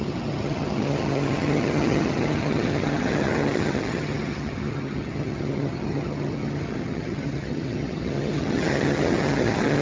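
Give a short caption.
Sea waves breaking and washing up a pebbly beach.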